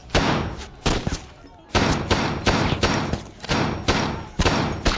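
Gunfire in an indoor shootout: about a dozen loud shots at an uneven pace, some in quick pairs, each followed by a ringing tail.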